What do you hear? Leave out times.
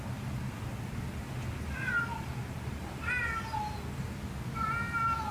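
Tomcat's courting call.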